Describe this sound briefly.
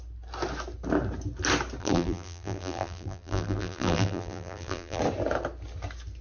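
Cardboard box being opened by hand: irregular scrapes, taps and crinkles of cardboard and packing tape as the taped flaps are pulled apart.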